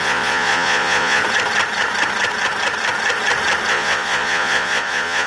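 Rich & Royal portable electric mini sewing machine running and stitching through cloth: a steady motor whir with a fast, even stitch rhythm, cutting off suddenly at the end.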